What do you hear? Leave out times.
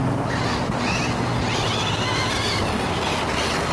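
Kyosho Ultima 2WD electric RC buggy running on a dirt course: its motor and gears whine, rising and falling in pitch as the throttle is worked, with grit scattering under the tyres.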